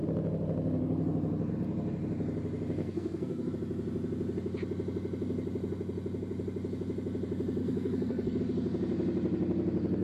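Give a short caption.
2012 Ford Mustang GT's 5.0-litre V8 idling steadily through a Magnaflow axle-back exhaust, loud and even with no revving.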